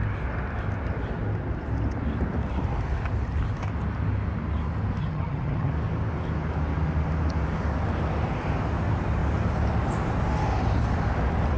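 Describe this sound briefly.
Road traffic on the bridge: a steady rumble of passing cars that builds slowly.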